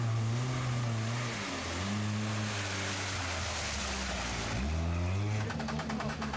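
Lada Niva SUV's engine revving hard as it ploughs through deep mud and water, the revs dropping twice and climbing again, with water and mud splashing around the middle. Near the end the engine note turns into a rapid rhythmic chatter.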